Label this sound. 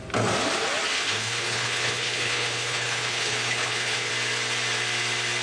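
belt grinder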